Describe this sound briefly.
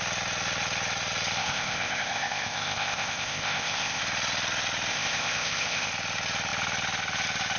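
Walk-behind tractor's engine running steadily under load while driving a rotary mower through tall grass.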